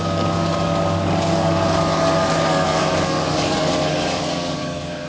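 Bass boat's outboard motor running at high speed, a steady engine note whose pitch sinks slightly as it passes, fading out near the end.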